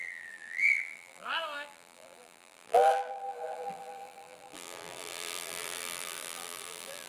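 Narrow-gauge steam locomotive about to depart: two short high whistles, then the engine's steam whistle sounds once for about a second and a half, followed by a steady hiss of steam blowing from the front of the locomotive.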